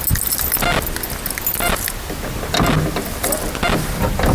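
Footsteps crunching on dry, gritty ground, about one step a second.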